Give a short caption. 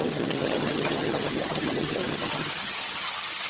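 Steady rushing water noise.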